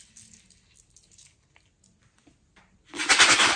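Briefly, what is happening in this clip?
Rubber balloons being handled, squeezed and cut over a bowl of slime: crackly, squishy noise in bursts.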